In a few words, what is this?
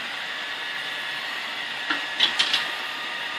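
3D printer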